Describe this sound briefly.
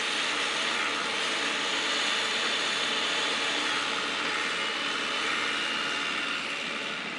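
Bobcat E45 mini excavator running steadily as it digs, its engine and hydraulics working.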